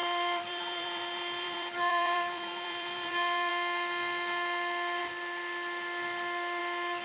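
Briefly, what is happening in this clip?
CNC router's 1.5 kW spindle whining at a steady pitch while its cutter engraves a spinning acrylic cylinder on the rotary axis.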